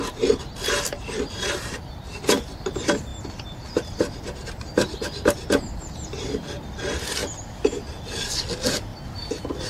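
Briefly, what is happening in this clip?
Drawknife pulled in short scraping strokes along a length of branch clamped in a wooden shave horse, shaving off wood.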